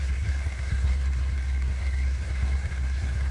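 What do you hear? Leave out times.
2009 Triumph Bonneville SE's air-cooled parallel-twin engine idling steadily through its stock mufflers, just after starting.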